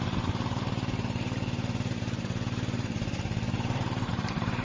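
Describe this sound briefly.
An engine running steadily at an even speed.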